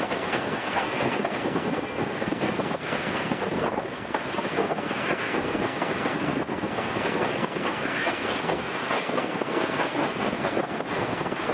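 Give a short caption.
Chepe passenger train running along the track, heard from an open window of one of its cars. It is a loud, steady rumbling rush of wheels on rail, with many small irregular knocks all through.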